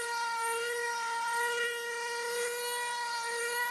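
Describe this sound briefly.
Small nitro glow engine of a radio-controlled buggy running at a high, buzzing pitch under throttle.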